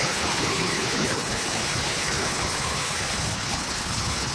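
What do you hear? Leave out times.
Gillig BRT city bus running.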